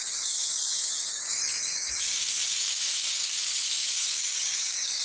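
Pressure cooker whistle valve venting steam: a steady, high hiss of escaping steam, the sign that the cooker has built up full pressure.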